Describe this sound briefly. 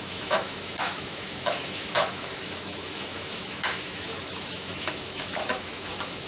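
Screwdriver working screws out of the plastic body of an electric kettle: scattered sharp clicks and taps of metal on plastic at irregular intervals.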